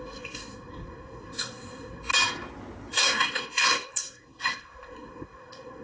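Spoon and chopsticks clinking against a ceramic plate while eating: a quick run of sharp, ringing clinks from about one and a half to four and a half seconds in, the loudest about three seconds in.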